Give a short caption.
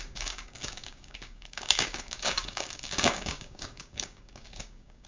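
A hockey trading-card pack wrapper being torn open and crinkled by hand.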